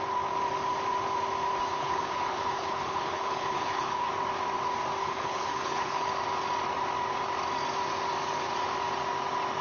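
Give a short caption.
Stationary belt sander running with a steady hum while a white roller spun in a drill is ground true against the belt.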